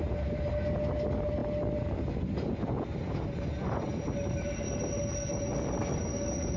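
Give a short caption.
Narrow-gauge steam train running, heard from an open carriage platform: a steady rumble of wheels on the track, with a thin squeal from the wheels coming and going.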